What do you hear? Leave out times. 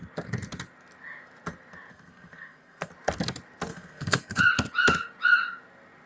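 Computer keyboard typing in several short bursts of key clicks.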